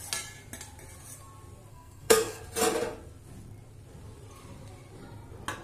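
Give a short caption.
A steel slotted spoon clinks against an iron kadhai and a steel plate as a fried snack is lifted out of the oil.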